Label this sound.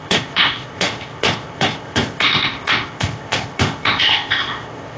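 hammer and anvil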